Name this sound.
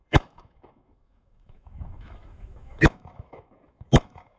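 pistol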